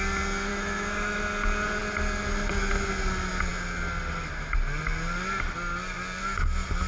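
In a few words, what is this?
snowmobile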